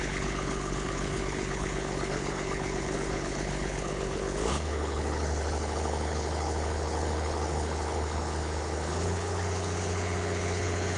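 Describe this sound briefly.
Cummins 5.9 inline-six turbo diesel running on a test stand during a run test.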